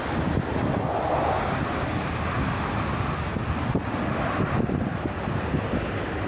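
Gulfstream G550 business jet's twin turbofan engines heard as a steady rush of jet noise during the landing rollout, with irregular low wind thumps on the microphone.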